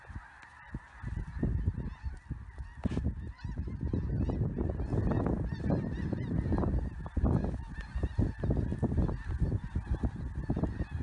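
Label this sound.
snow geese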